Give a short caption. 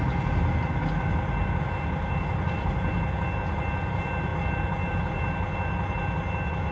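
Freight cars of a New England Central Railroad train rolling through a grade crossing.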